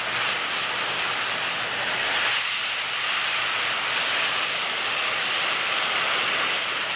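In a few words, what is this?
airbrush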